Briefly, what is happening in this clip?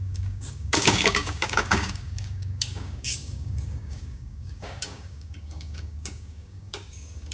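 Metal tools clicking and clanking on a car's rear brake caliper bracket as its bolts are fitted with a ratchet and locking pliers.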